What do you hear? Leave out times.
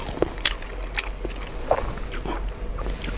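Close-miked chewing and biting of glazed sticky rice, a dense run of irregular sticky mouth clicks and smacks.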